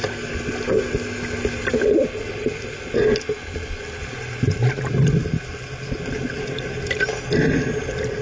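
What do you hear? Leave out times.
Muffled underwater sound picked up by a GoPro in its waterproof housing while snorkeling: irregular water swells and thumps over a faint steady hum.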